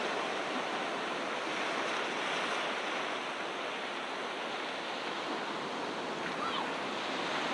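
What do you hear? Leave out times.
Ocean surf washing onto the beach.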